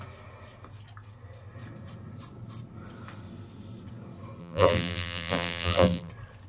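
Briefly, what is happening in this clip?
Harry's five-blade cartridge razor scraping through stubble in short strokes.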